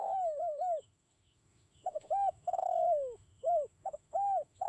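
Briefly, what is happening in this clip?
Spotted dove (tekukur) cooing: three calls, each a quick run of short rising-and-falling coos.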